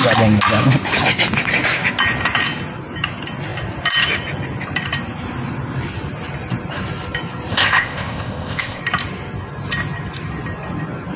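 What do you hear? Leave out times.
Metal parts and hand tools clinking and knocking as a power sprayer pump is bolted onto its steel mounting bracket with a wrench.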